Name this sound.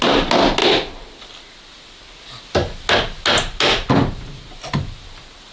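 hammer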